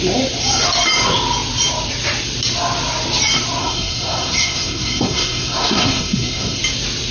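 Light metallic clinks and taps of white shelf tubes and wire-mesh panels being handled during assembly, scattered irregularly about once a second.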